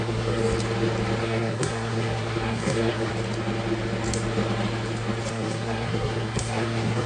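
Sticker sheets in clear plastic sleeves being handled and shuffled on a desk: light crinkles and small taps about once a second, over a steady low hum.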